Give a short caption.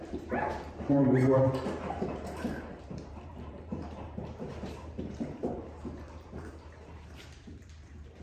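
A litter of 3.5-week-old puppies lapping and slurping mush from feeding pans, with small whimpers and yips among them.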